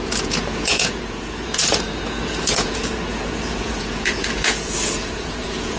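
Sharp plastic clicks from makeup cases being handled and opened, about five of them over four seconds, over a steady low hum.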